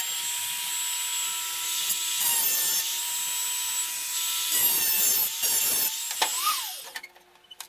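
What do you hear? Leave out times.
A handheld electric rotary tool runs with a steady high whine as it grinds at a steel wheel axle on a pressed-steel toy truck chassis.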